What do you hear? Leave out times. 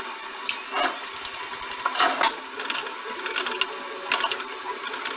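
Kitchen knife chopping fresh green beans on a wooden cutting board.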